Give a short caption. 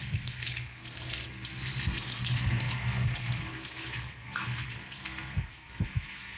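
Water from a garden hose running over hands and splashing onto a concrete floor as the hands are rubbed together, rinsing off grease-removing hand scrub.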